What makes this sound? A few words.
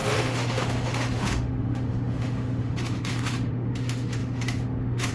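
parchment paper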